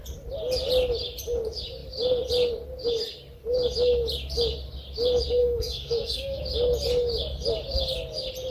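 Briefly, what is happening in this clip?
Small songbirds chirping rapidly and without a break, with a pigeon cooing over and over underneath.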